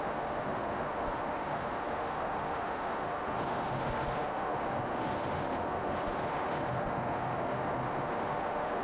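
A steady roar, with the low drone of a BNSF diesel locomotive growing about three and a half seconds in as the train approaches.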